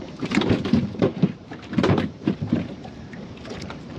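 Irregular knocks and clunks of gear being handled on a fishing boat, bunched in two clusters about half a second and two seconds in, then settling down.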